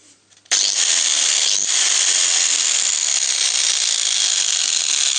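A Bosch GWS660 angle grinder switched on about half a second in and running at full speed, with the gear noise loudest and a brief dip about one and a half seconds in. The owner suspects worn carbon brushes, which give it a poppy sound at switch-on.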